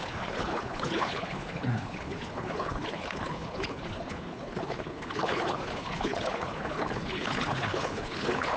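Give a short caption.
Water lapping and trickling close by, broken by scattered small splashes and knocks.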